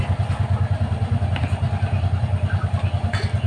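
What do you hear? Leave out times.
A small engine idling with a steady, fast low throb throughout.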